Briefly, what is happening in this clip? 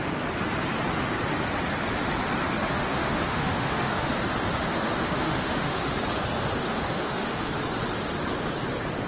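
Steady rush of a rocky mountain river, water pouring down small cascades over boulders.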